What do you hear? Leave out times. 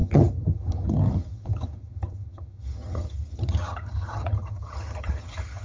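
Handling noise from a portable juicer blender bottle, a clear jar with a plastic lid: scattered clicks, knocks and rustling.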